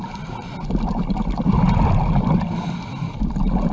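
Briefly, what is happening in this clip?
Underwater sound of a scuba diver breathing.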